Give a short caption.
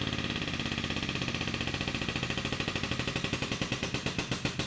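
Parker MiniKrimp portable hose crimper driven by a cordless power tool, running under load as it closes the die on a thermoplastic hose fitting. The motor runs steadily, shifts in pitch.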